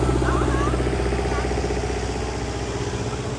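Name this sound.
vehicle engine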